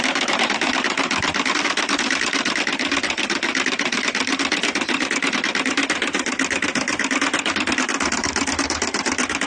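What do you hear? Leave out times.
Hand-pushed rotary jab planter sowing groundnut.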